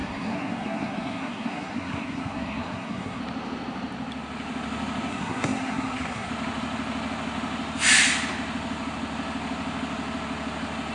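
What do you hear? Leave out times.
Pierce fire engine's diesel engine running at a stop.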